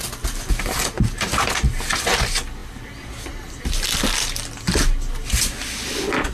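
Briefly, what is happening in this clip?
Packaging of a 2019 Panini Certified football card hobby box being torn open and crinkled.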